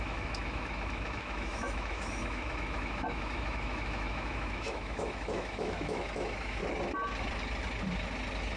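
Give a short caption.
Scattered metal clinks and knocks from hand work at a MAN TGS truck's flywheel and clutch.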